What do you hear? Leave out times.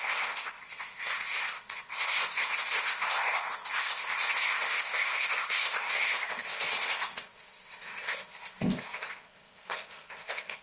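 MRE ration packaging crinkling and rustling in the hands as a pouch is worked.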